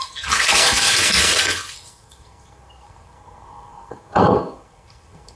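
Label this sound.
tap water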